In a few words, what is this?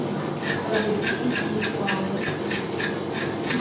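fish scaling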